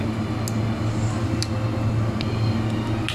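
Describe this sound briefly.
Small screwdriver clicking faintly against the centre screw of a reel's Magforce brake dial as the screw is undone.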